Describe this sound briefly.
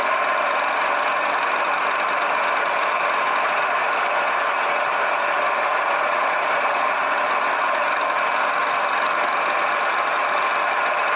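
Milling machine running, its 1/8-inch four-flute end mill cutting a straight slot through a metal plate: a steady machining drone with strong hum-like tones and no change in level.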